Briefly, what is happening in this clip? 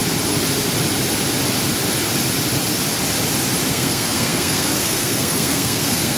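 Steady, loud din of a hot steel rolling mill and coiler running: even machinery noise with a faint held hum and no breaks.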